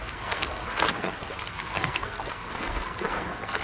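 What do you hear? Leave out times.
Small waves lapping and splashing against a rocky seawall.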